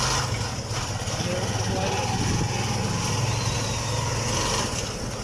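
A vehicle's engine running steadily as it drives along a paved street, a constant low drone with road noise.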